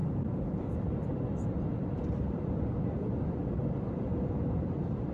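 Steady, loud cabin noise of an airliner, the engines and rushing air heard from a passenger seat inside the cabin.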